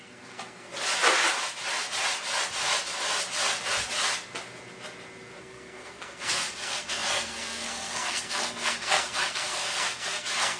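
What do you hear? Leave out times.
Paintbrush scrubbing water-based contact cement onto a foam block.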